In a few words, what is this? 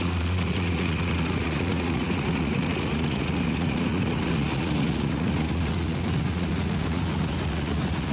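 amphibious vehicle engine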